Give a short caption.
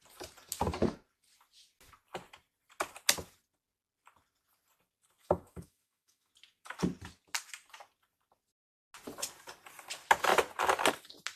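Kittens scrambling on a corrugated cardboard scratcher box and batting at hanging cloth ties: irregular bursts of scratching and rustling with light thumps and clicks, separated by short quiet gaps.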